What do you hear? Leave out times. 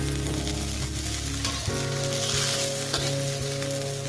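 Bok choy stir-frying in an aluminium wok: hot oil sizzles steadily while a metal spatula stirs and scrapes the greens, with a few sharper knocks of the spatula on the wok.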